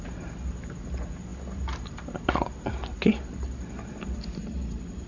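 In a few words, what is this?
audio plug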